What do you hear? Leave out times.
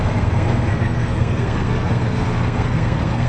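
Steady rumbling rush of a freight train of double-stacked shipping containers passing close alongside, heard from inside a MAX light-rail car, with a faint thin whine slowly falling in pitch.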